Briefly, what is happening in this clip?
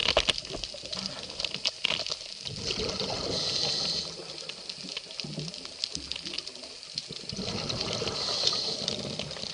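Underwater recording of a scuba diver breathing through a regulator.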